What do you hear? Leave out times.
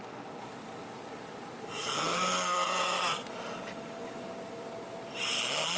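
A person snoring.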